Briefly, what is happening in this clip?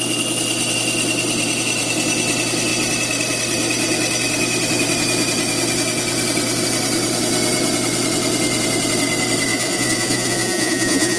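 Gryphon C-40 diamond band saw running with a steady motor hum.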